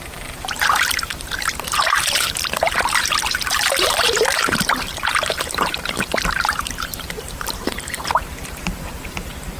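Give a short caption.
Shallow stream water splashing and sloshing in irregular bursts as hands rinse and rub a whole plucked chicken in it.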